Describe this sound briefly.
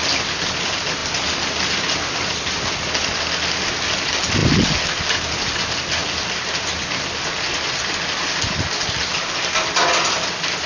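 Steady rain falling and pattering on surfaces during a thunderstorm.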